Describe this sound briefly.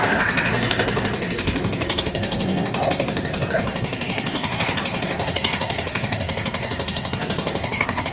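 A small engine running steadily with a rapid, even pulse.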